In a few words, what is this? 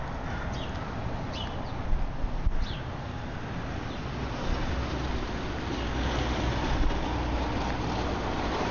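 vehicle engine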